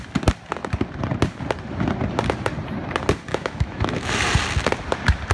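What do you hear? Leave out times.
Aerial fireworks display: a continuous barrage of shells bursting in rapid, irregular bangs.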